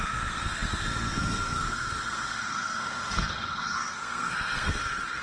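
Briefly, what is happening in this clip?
Corded circular saw running at full speed and cutting through a new pressure-treated board: a steady high motor whine over the rasp of the blade in the wood.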